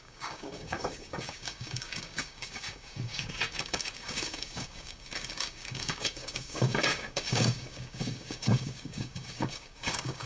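Clear plastic packaging crinkling and crackling as a pad of scrapbook paper is handled and slid out, mixed with the rustle of paper sheets. The crackles are irregular, and the loudest come about six and a half to seven and a half seconds in.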